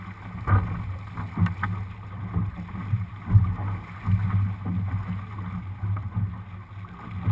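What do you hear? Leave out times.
Water rushing along the hull of a Lightning-class sailboat sailing upwind through chop.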